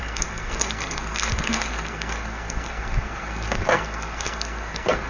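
Plastic wrappers of Cream-O cookie packets crinkling faintly as they are handled and opened, with small scattered clicks and two sharper ticks, about three and a half and five seconds in.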